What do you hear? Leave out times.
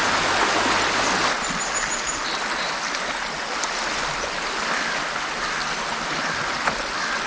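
River water rushing steadily.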